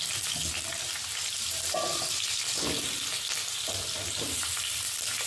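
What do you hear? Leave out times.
Pumpkin and potato pieces frying in hot oil in a kadhai, a steady sizzle with scattered crackles.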